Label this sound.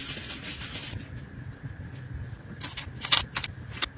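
cooking sounds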